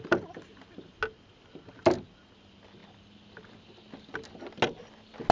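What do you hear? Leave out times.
Scattered knocks and clunks from handling fishing gear in an aluminium boat, about eight short, sharp strikes at uneven intervals.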